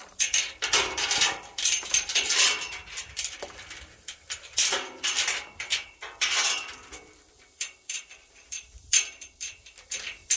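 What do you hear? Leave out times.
Footsteps in sandals through grass and over dry dirt.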